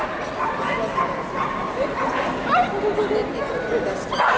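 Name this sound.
dog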